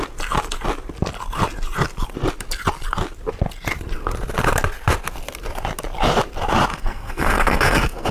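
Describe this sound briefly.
Close-miked crunching and chewing of a block of pink frozen crushed ice, a dense crackle of ice breaking between the teeth.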